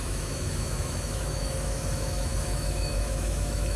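Steady hum and low rumble inside a wooden streetcar, with a faint steady whine over it.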